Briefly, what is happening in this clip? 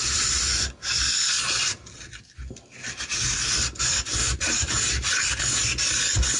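Axe blade being stroked back and forth across a wet whetstone, a steady rasping of steel on stone.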